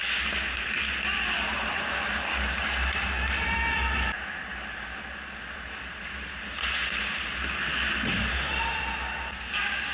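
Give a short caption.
Ice hockey skates scraping and carving on the ice near the goal, with sharp clacks of sticks on the ice and puck.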